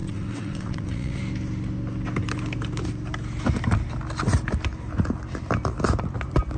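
Driver's airbag module being pushed and pressed into a Chrysler 200 steering wheel hub: a series of irregular knocks and clicks, sparse at first and growing louder and more frequent in the second half, as the module's retaining clips snap in.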